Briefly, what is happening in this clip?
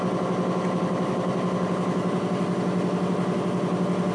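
A few light clicks.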